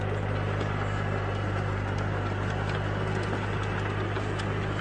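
Compact tractor's engine running steadily under load while driving a rear-mounted rotary tiller through dry soil: a constant low hum with a rushing, churning noise over it.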